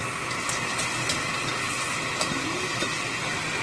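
Grated onion and garlic frying gently in a little ghee and oil in a pot: a soft, steady sizzle, with a few light clicks over it.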